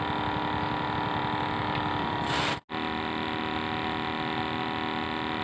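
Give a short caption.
Steady hum made up of several held tones.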